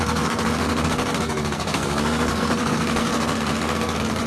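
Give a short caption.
Motorcycle engine running through an aftermarket KOU racing exhaust.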